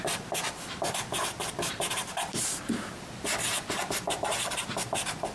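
Marker pen writing on paper: a run of short scratchy strokes, with a brief pause a little past halfway.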